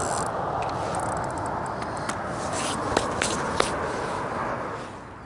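Fishing rod and reel being set down on metal bank-stick rests, with three sharp clicks a little after three seconds in. A steady hiss underlies them and falls away about five seconds in.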